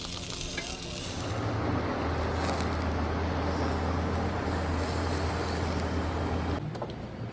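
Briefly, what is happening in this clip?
Steak and zucchini sizzling on the grate of a Magma marine gas grill, with sharp clicks as metal tongs knock on the grate while the meat is turned.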